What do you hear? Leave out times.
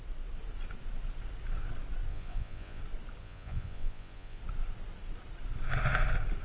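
Low, uneven rumble of wind and handling noise on a body-worn camera's microphone as a climber moves over rock on a fixed rope, with scattered faint knocks of gear.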